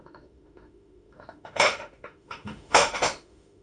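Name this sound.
ceramic dishes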